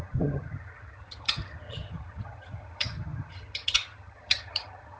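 Scattered light metallic clicks and a few soft knocks from handling a freshly hand-filed key and padlock parts.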